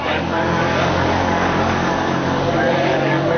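Elderly voices reciting a prayer together, over a low steady rumble like an engine that cuts off at the very end.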